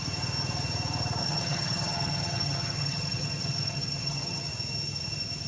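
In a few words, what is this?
insects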